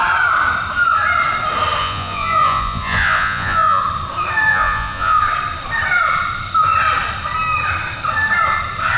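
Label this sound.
birds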